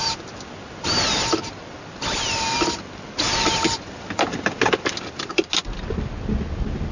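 A DeWalt cordless drill running into the wood of a table rail in short bursts of under a second, four times about a second apart, its motor whining. A quick run of small clicks and knocks follows.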